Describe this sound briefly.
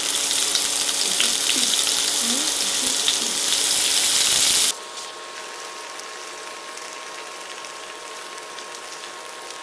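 Diced onion and bacon sizzling in hot oil in a non-stick frying pan.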